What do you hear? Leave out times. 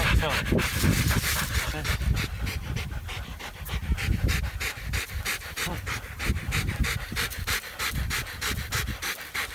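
Alaskan malamute panting, over an uneven low rumble.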